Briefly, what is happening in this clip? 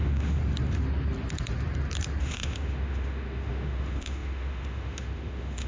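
Striped skunk eating peanuts from a plate, with scattered sharp crunches as it bites into them.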